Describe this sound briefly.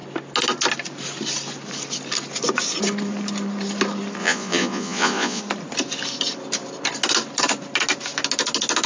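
Cordless drill boring holes into the hardwood of a table frame.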